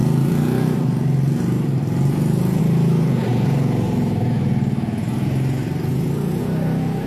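Nissan X-Trail's engine idling steadily, a constant low hum with no revving.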